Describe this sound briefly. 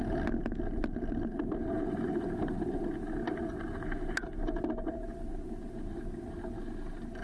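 Muffled rumble of wind and road noise picked up by an action camera on a moving bicycle's mount, with frequent sharp knocks as the camera jolts over bumps.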